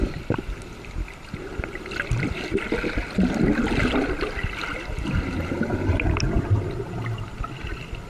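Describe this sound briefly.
Water gurgling and sloshing close to the microphone, with scattered sharp knocks.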